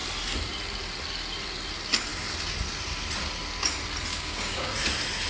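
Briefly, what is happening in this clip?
Speed chain conveyor lines running, with steel fixture pallets riding on the chains: a steady mechanical rumble and rattle with frequent small clicks throughout.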